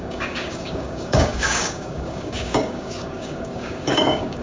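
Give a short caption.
A capuchin monkey handling a canister on a countertop beside a small bowl: a handful of scattered knocks and clinks.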